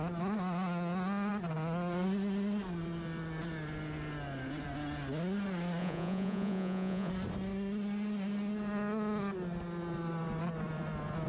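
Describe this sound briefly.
Stock Yamaha YZ125 single-cylinder two-stroke dirt bike engine at speed, revving high. Its pitch dips and climbs back several times between long stretches held at steady high revs.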